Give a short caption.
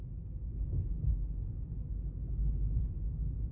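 Steady low rumble of a car's tyres and engine, heard inside the cabin while driving slowly, with a few faint clicks.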